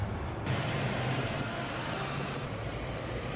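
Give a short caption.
Street traffic with a car engine running low and steady.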